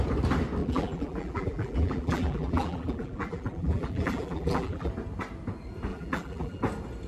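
Hiroshima Electric Railway 3900-series three-section articulated tram rolling past close by. Its wheels clack irregularly over the points and crossing rails of the station track junction above a low running rumble, and the clacks thin out and the sound fades as it pulls away in the last few seconds.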